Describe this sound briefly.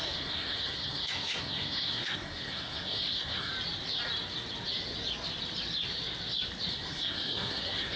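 Dense, continuous chorus of many small birds chirping, high-pitched short notes overlapping with no break.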